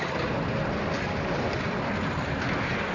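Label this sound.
excavator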